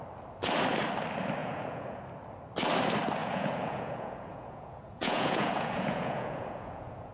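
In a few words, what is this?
pistol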